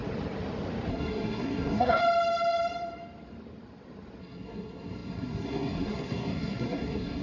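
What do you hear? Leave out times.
Passenger coaches rolling past with a steady rumble and wheel clatter.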